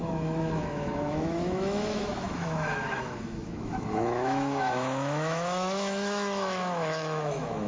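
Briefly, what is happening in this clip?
Toyota 86 drifting.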